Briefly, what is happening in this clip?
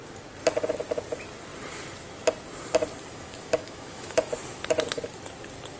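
Cat licking condensation off the side of a plastic water bottle: soft, irregular tongue clicks, some in quick runs of several licks.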